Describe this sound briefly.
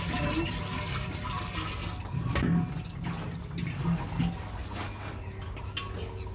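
Tap water splashing over an earthenware water pot as it is rinsed and rubbed by hand, with dripping and small clinks.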